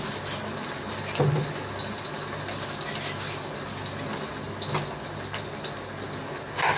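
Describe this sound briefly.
Kitchen knife cutting potato into strips on a wooden cutting board.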